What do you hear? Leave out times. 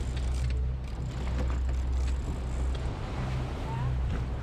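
Outboard engines of a World Cat 325CC catamaran running steadily under way, a low hum that swells and eases slightly, with wind and rushing wake water over it.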